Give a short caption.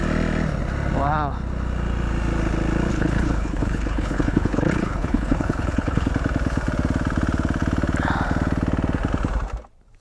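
Dirt bike engine running while riding a rough track, its pitch rising and falling with the throttle, turning to a rapid pulsing beat in the later part.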